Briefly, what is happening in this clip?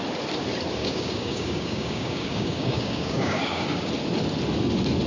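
Heavy rain falling in a thunderstorm, a steady hiss likened to AM radio static.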